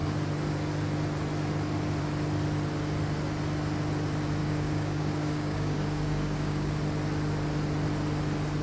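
Steady electrical hum with a constant hiss over it, unchanging throughout; no carving or tool sounds stand out.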